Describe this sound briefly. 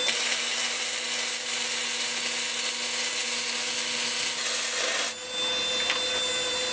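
Arc welding on steel counterweight plates.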